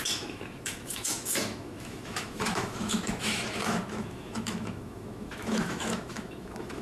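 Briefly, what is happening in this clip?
Close-miked chewing and lip-smacking.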